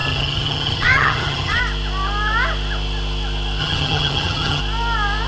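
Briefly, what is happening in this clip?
A steady low electrical hum from the stage sound system.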